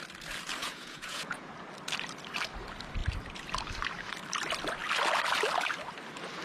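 Water sloshing and trickling as hands break apart and rinse a cooked mud crab in shallow water, with scattered small clicks and cracks. There is a louder, splashier stretch about four and a half seconds in.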